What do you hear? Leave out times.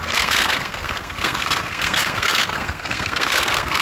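Road and wind noise of a car driving on a highway, with dense, irregular popping and crackling from fireworks and firecrackers going off all around.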